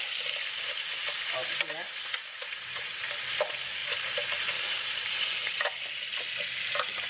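Diced onion frying in hot grease in a skillet: a steady sizzle, with scattered light knocks of utensils and containers.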